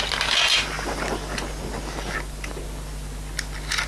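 Clear plastic model-locomotive case being handled and opened: a short scraping rustle of plastic near the start, then a few faint clicks and taps.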